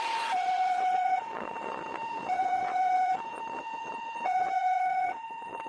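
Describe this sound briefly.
Road traffic going by, with vehicles swelling past.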